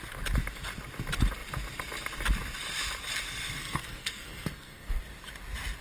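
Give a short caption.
Skis sliding down packed snow.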